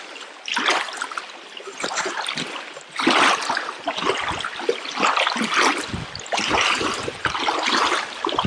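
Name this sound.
waves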